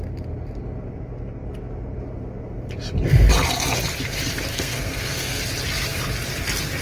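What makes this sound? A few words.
water tap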